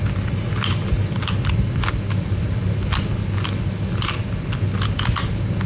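Plastic 3x3 Rubik's cube being turned by hand: irregular, sharp clicks as its layers are twisted, about a dozen, bunching together near the end. A steady low hum runs underneath.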